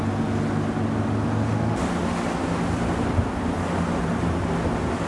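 A 32-foot Intrepid center-console boat's engines running steadily at planing speed, under a rush of wind and water off the hull. The hiss of wind and spray turns brighter and louder about two seconds in.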